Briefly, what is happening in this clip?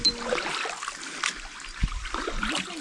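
Canoe paddles stroking through calm water: a soft swish and drip of water off the blades.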